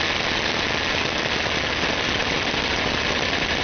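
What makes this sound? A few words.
motorcycle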